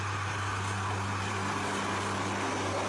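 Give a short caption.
Lanka Ashok Leyland bus converted to a rail bus.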